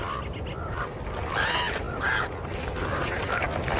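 Common ravens calling at a wolf kill: a series of short, hoarse croaks, the loudest about halfway through.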